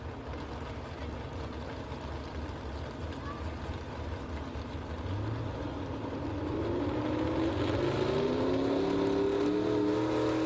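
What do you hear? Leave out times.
A pro stock mini truck's modified engine in a truck pull.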